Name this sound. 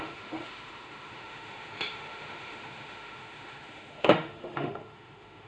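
simmering pot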